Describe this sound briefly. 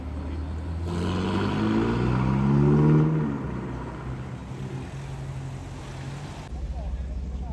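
Ferrari Portofino's twin-turbo V8 accelerating away.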